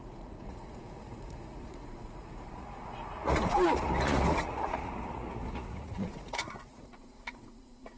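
Car cabin road noise, then the car crashes into plastic road barriers: two loud impacts under a second apart, about three and a half seconds in. Clattering follows and dies away over a couple of seconds with a few sharp clicks, and a low steady hum remains once the car has stopped.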